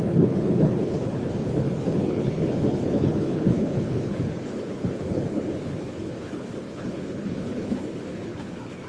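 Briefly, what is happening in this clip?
Thunder rumbling in two long peals over falling rain.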